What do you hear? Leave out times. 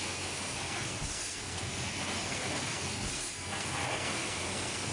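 Six-cavity fully electric PET bottle blow moulding machine running: a steady mechanical clatter and hum.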